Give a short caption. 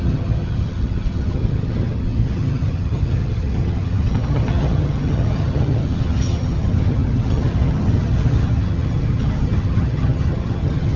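Autorack freight cars rolling past: a steady low rumble of steel wheels on the rails, with scattered clicks.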